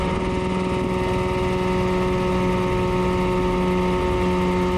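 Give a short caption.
Mirocopter SCH-2A coaxial ultralight helicopter in cruise flight, heard from the open pilot's seat: engine and rotors running steadily at one unchanging pitch.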